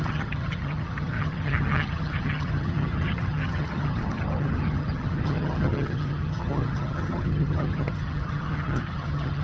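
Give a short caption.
Wind buffeting the camera microphone in open country under a thunderstorm.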